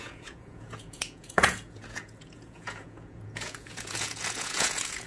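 A few light clicks and a sharper knock about one and a half seconds in, then a clear plastic zip bag of accessories crinkling steadily as it is handled, from about three and a half seconds in.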